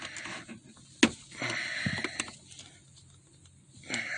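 Small flathead screwdriver scraping and clicking against the armrest hinge pin of a Toyota RAV4 center console as the pin is worked out, with one sharp click about a second in.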